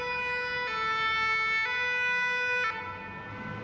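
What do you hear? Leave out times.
French two-tone emergency vehicle siren sounding its two alternating notes steadily and loudly.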